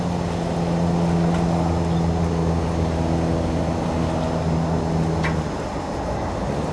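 Steady low drone of a motor engine holding one pitch, easing off a little about three-quarters of the way through.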